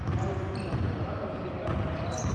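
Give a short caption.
Basketball bouncing on a hardwood gym floor during play, with players' voices calling out and echoing around the hall.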